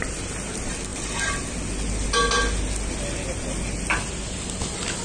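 Uthappams with eggs and gravy sizzling steadily on a hot dosa griddle, the gravy cooking onto the griddle, with a few short clicks.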